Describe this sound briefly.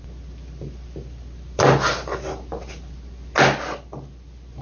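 Knife cutting a yellow bell pepper on a plastic cutting board: scattered sharp taps as the blade goes through and hits the board, with pauses between groups of cuts.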